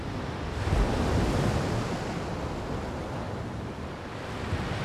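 Sea surf breaking on a beach: a steady rush of waves that swells louder about a second in.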